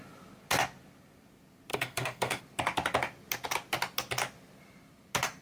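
Typing on a computer keyboard: a single key press about half a second in, then a quick run of keystrokes, and two last presses near the end.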